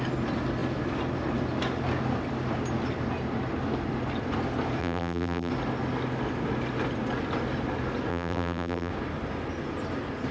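Heritage diesel locomotive running with a steady engine note, with a few sharp clicks from the train; the note eases off slightly near the end.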